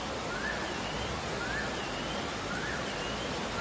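Floodwater rushing down a street as a steady, loud torrent. A faint high chirping tone repeats about once a second over it.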